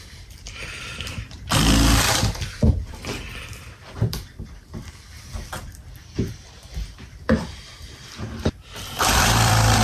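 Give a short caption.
Cordless battery-powered electric fillet knife running as it cuts fish fillets.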